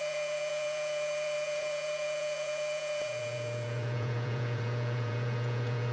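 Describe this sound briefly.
Metal lathe running with a steady motor and gear whine while a tailstock-mounted twist drill bores into a small part spinning in the chuck.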